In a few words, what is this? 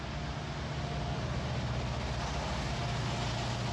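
train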